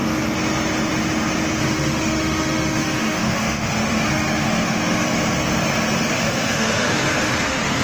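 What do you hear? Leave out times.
Maxxi Bimo 102 combine harvester's diesel engine running.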